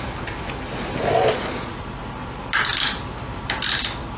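A knock about a second in, then a ratchet wrench clicking in two short runs of quick strokes as it drives in the mounting bolt of a VTC sensor.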